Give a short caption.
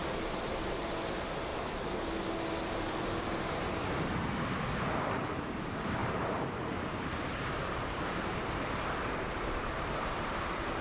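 Jet airliner engines running loud and steady.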